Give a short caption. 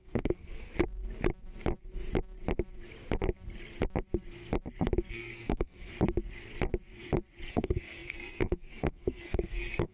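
Sound picked up underwater in a swimming pool.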